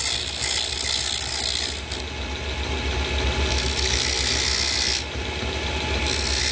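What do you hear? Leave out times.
A chisel scraping and cutting a spinning beech rod on a Bosch Combi wood lathe, over the steady hum of its drill motor.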